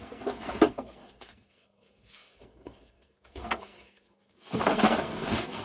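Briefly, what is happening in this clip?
Large cardboard shipping box being handled and moved.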